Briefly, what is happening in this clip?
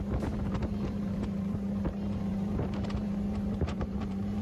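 Yamaha motorboat under way, its engine running with a steady drone and a strong constant hum over a rush of water. Wind buffets the microphone, and short sharp ticks come through the noise.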